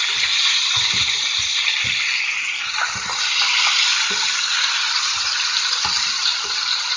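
Flour-dredged chicken thighs frying in hot oil in a cast iron skillet: a steady sizzle with scattered small pops.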